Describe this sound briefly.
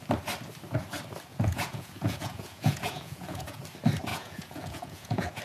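Quick rhythmic breathing and soft thuds of bare feet on a rug from a man doing mountain climbers, a steady beat of short strokes, one per leg switch.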